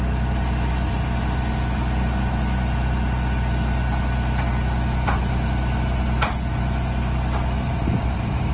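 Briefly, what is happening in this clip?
Mack RD roll-off truck's diesel engine running while its hoist pulls a roll-off dumpster up the tilted frame.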